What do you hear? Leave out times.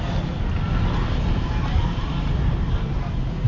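Outdoor street ambience with background voices and a motor vehicle engine running close by.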